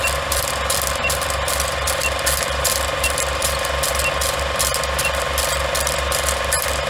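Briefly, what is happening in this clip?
Film projector running: a rapid, even mechanical clatter over a steady hum.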